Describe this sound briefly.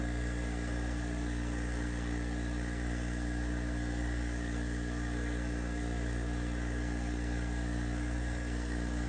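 Harbor Freight Storm Cat 63cc two-stroke generator running steadily at constant speed under a load of about 450 watts.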